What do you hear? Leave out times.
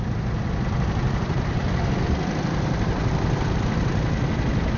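Go-kart's small engine running hard on track, heard close up, its note rising and falling a few times as it accelerates out of and eases into the corners.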